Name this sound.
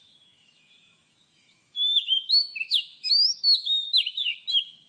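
songbird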